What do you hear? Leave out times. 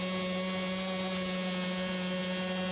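Holzfforma G660 two-stroke chainsaw (an MS660 clone) held at full throttle on a chainsaw mill, ripping steadily lengthwise through a log.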